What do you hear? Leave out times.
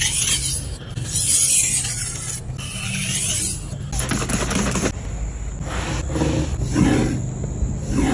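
Kiritsuke kitchen knife blade stroked back and forth on a whetstone: a gritty scraping in runs of rapid strokes with short pauses between them.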